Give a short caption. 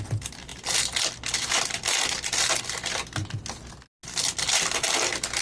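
2022 Panini Optic football cards being flicked off a stack one by one and dealt onto a pile.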